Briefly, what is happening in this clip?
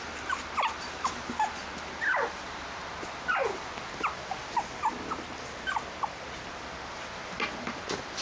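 Sixteen-day-old cocker spaniel puppies squeaking and whimpering. Short high squeaks are scattered throughout.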